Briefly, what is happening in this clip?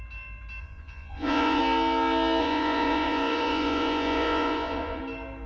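Locomotive horn sounding two long blasts of a several-note chord.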